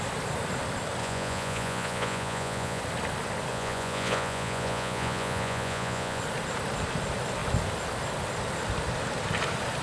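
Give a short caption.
Steady outdoor background noise, an even hiss, with a few faint clicks scattered through it.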